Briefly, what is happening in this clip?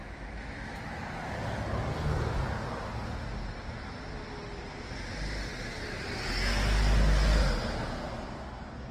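Street traffic: cars passing steadily with a low engine and tyre rumble.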